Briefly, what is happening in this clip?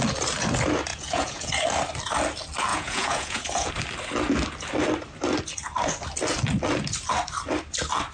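Hard clear ice crunched and chewed between the teeth: an irregular run of sharp cracks and crunches.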